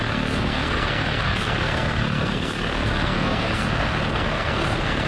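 Piper Colt's four-cylinder Lycoming engine and propeller running steadily as the light plane taxis over a grass strip, heard from outside the airframe as a dense, even rush of engine and propeller noise.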